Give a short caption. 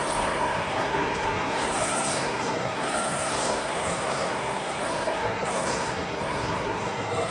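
Steady city traffic noise: the mixed sound of vehicle engines and tyres, with a faint steady whine running through it.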